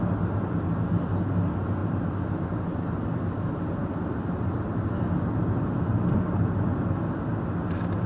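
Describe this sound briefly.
Car cabin noise while driving through town: a steady engine hum and tyre rumble, heard from inside the car.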